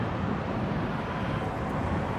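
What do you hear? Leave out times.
Busy city street traffic on wet pavement, a steady rumble of engines and tyres.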